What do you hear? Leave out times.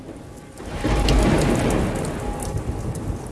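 Underground metro train running, heard from inside the carriage: a steady rumble and rattle of the wheels on the track.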